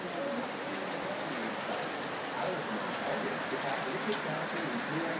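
Steady rain falling on the surroundings, a continuous hiss with scattered separate drop taps.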